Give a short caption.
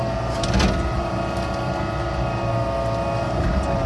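Excavator's diesel engine running steadily under hydraulic load while digging a ditch, its pitch shifting slightly a few times.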